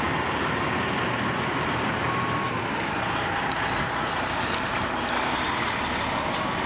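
Loaded 18-wheeler semi truck rolling slowly past at close range, its engine and tires making a steady, even noise, with a few faint clicks about halfway through.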